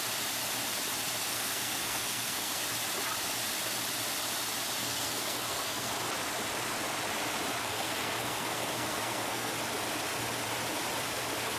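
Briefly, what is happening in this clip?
Water rushing and splashing steadily off a small 1 m steel overshot water wheel, its flume running full to capacity.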